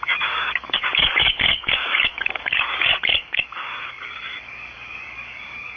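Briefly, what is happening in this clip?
Barn owls in a nest box.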